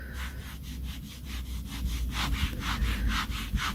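A hand brushing back and forth over damp velvet pile, a faint rhythmic swish at about four strokes a second that grows a little louder partway through. The pile is being realigned to lift crush and pressure marks.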